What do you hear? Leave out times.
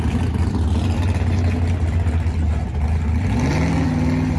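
Engines and exhausts of cars and trucks pulling out and accelerating past, running steadily loud.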